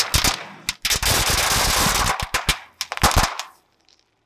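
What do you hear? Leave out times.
Pile of bang snaps (snap pops) set off under a car tyre.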